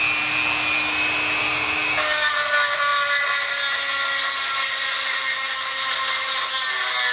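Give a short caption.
Dremel 4000 rotary tool with a porting bit grinding metal while port matching an 80cc two-stroke bicycle engine. It makes a high steady whine whose tone shifts as the bit is pressed into the port and eased off.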